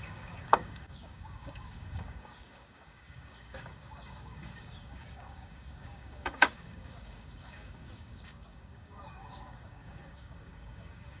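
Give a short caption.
Chickens clucking, with many short bird chirps throughout.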